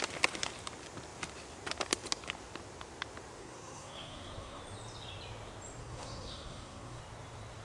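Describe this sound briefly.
Scattered clicks and rustles of hands handling cooking gear.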